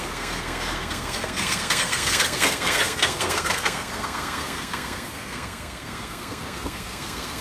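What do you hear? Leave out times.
Heavy trucks and other traffic passing close by on a rough unpaved road, with a deep engine rumble.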